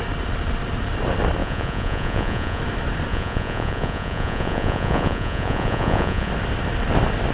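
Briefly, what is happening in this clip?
Wind rushing over the onboard camera's microphone of a HawkSky FPV radio-controlled plane in flight, with the steady drone of its electric motor and propeller underneath.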